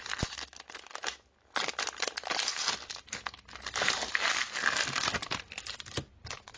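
Plastic trading-card pack wrapper crinkling as it is torn open by hand, with a short pause about one and a half seconds in.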